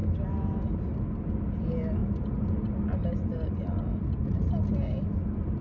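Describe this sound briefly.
Steady low road and engine rumble of a car being driven, heard inside the cabin, with a constant low hum.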